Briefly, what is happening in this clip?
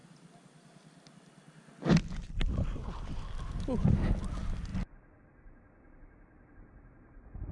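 Scattered clicks and light rustles from a pile of dry corn stalks being poked.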